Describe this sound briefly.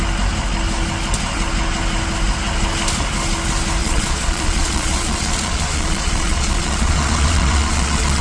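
Ford dually pickup carrying a truck camper, its engine running at low speed while it creeps along a rough dirt trail, heard from inside the cab as a steady drone of engine and tyre noise.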